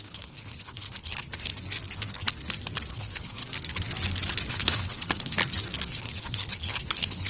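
Wood fire crackling, with sharp irregular snaps and pops over a low rumble, slowly growing louder.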